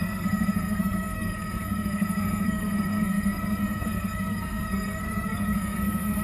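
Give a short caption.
Bell 206 JetRanger helicopter's turboshaft engine and rotors running steadily, heard from inside the cockpit. It is a constant low drone with several steady whine tones above it.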